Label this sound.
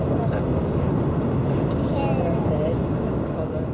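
train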